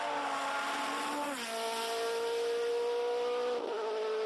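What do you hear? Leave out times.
Hillclimb sports-prototype racing engine running hard at high revs, holding a steady high note.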